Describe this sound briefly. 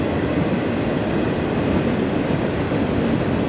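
Freight train rolling past on the rails: a steady, unbroken sound of wheels on track.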